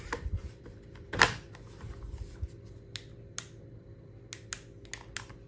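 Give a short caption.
Sharp plastic clicks and snaps from handling a Powertech ST3218 LED worklight.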